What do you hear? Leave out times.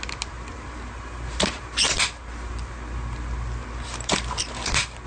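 Metal kiss-lock clasp of a coin purse being snapped open and shut by a white-bellied caique's beak.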